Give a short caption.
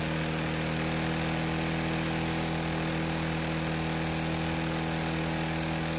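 LEGO vacuum engine running up to high speed.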